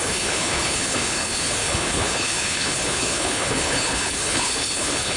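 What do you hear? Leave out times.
Railway wagons rolling past at close range: a steady rush of steel wheels with repeated clacking over rail joints and thin, high-pitched wheel squeal.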